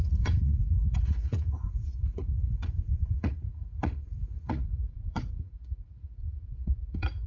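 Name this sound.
tool strikes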